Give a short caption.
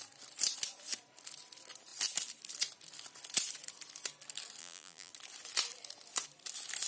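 A black plastic courier mailer being torn open and crumpled by hand.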